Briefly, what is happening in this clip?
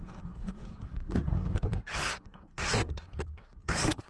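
Workshop handling noises.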